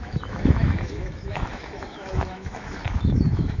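Footsteps on gravel and ground in an uneven walking rhythm, with other people's voices talking in the background.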